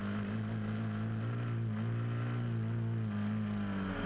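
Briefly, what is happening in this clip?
Dirt bike engine running under way on a dirt road, its pitch dipping and rising several times with throttle and gear changes.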